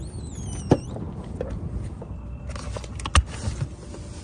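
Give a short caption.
Pickup truck door being opened by hand: a run of sharp clicks and knocks from the handle and latch.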